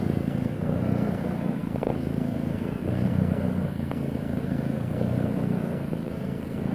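Ginger house cat purring steadily, a continuous low rumble, with a single brief click about one and a half seconds in.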